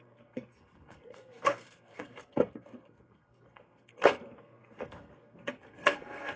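Sheet-metal top cover of a DVR being worked loose and slid off its chassis: a series of metal clanks and scrapes, the loudest clank about four seconds in.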